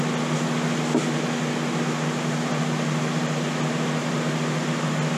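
Steady mechanical hum with a low two-note drone and an even hiss, from a fan or ventilation unit running in the workshop. A single sharp tap comes about a second in.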